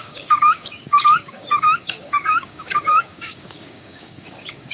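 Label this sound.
guinea fowl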